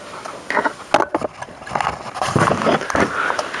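Handling noise: light rustling with a few sharp clicks and knocks, the loudest about a second in.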